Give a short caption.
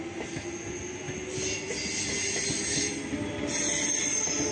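Eastern Railway electric multiple-unit local train pulling away, its motor whine rising steadily in pitch as it gathers speed.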